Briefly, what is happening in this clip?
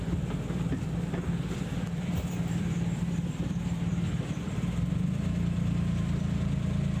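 Daihatsu Charade G10's three-cylinder engine running steadily, heard from inside the cab.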